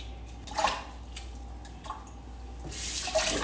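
Kitchen faucet briefly running water into a stainless steel sink near the end, for rinsing a freshly peeled hard-boiled egg. Two small knocks come before it.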